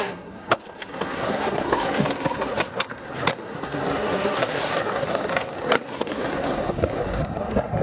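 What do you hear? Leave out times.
Skateboard wheels rolling over rough asphalt, broken by about a dozen sharp clacks of the board hitting the ground.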